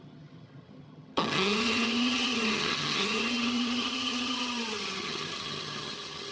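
Countertop blender with a glass jar switching on about one and a half seconds in and grinding whole-wheat cream crackers into crumbs. Its motor note dips briefly once about three seconds in, then runs on steadily.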